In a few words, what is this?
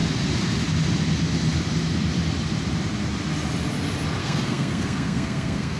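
freight train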